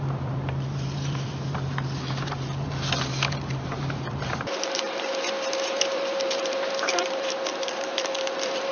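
Clear plastic vacuum-sealer bag crinkling and rustling with many small crackles as gloved hands slide a plate inside and smooth the bag over it. A steady low hum underneath stops abruptly about halfway through, and a faint steady higher tone takes its place.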